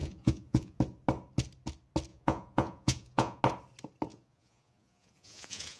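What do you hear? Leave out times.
Garlic being pounded with a wooden pestle in a wooden mortar.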